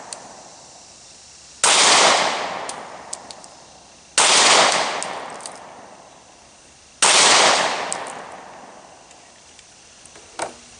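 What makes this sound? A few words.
pistol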